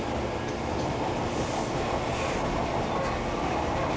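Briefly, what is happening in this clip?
Interior running sound of an Odakyu 3000 series electric train under way: the steady hum and whine of its Mitsubishi IGBT VVVF inverter and traction motors over the rumble of wheels on rail.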